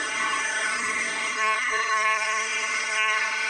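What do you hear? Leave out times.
Simplex 2903 and Space Age AV32 fire alarm horns sounding together in a loud, steady, continuous blare.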